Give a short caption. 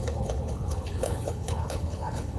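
Light clicks and scrapes of a small screwdriver turning the screw of a plastic wire terminal on a Kono KN-SA17 ceiling motion sensor, while a wire is pushed in and the sensor housing is handled.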